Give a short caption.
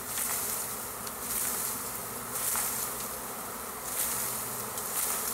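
Honey bees buzzing steadily around a disturbed colony.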